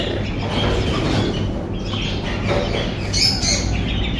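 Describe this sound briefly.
Parrot chirping with short high chirps and the odd squawk, over scattered sharp clicks and knocks of a red lory's beak working at fruit in a plastic feeding dish.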